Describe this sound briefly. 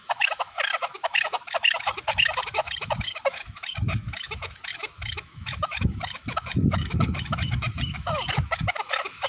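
Chukar partridges calling: a fast, continuous run of clucking 'chuk' notes that carries on almost without a break.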